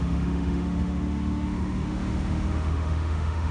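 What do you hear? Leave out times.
A 1975 Pontiac Trans Am's V8 engine heard from inside the cabin at track speed, its pitch rising under acceleration and dropping back several times as it shifts and slows for corners.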